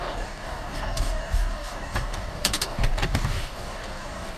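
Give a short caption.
Handling sounds at a wooden table: soft knocks and thuds as a wooden cutting board is handled and set down.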